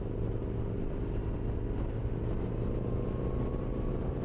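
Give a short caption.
Kawasaki Z900's inline-four engine running at highway speed under heavy wind noise, its note rising in pitch several times as it pulls.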